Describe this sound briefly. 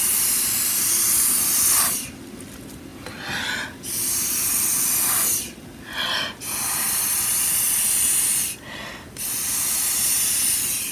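Blowing through a drinking straw onto wet acrylic paint to push it across the canvas.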